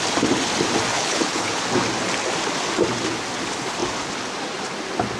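Steady rushing of a shallow river flowing beneath a wooden suspension footbridge, with a few short knocks from footsteps on the bridge's plank deck, the loudest about three seconds in and a pair near the end.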